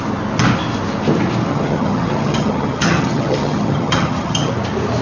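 A few short, sharp clicks and taps of a spatula and knife against a frying pan and the work surface as chicken filling is spooned out, over a low steady hum.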